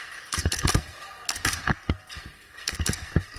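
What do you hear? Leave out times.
Airsoft gunfire during close-quarters play: irregular sharp cracks and snaps in about four short volleys.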